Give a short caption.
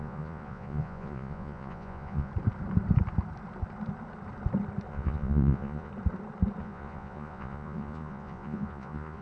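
Muffled underwater sound from a camera held in the sea.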